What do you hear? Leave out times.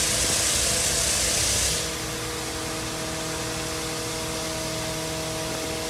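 Fire appliance engine and pump running steadily: a droning hum with a few steady tones under a hiss of water spray.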